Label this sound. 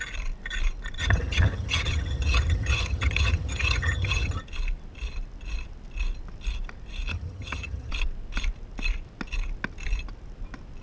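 trowel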